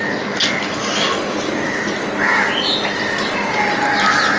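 Close-up eating sounds of a man eating rice and fish curry by hand, with a sharp mouth click about half a second in. Short chirps, like birds calling in the background, come through over the eating.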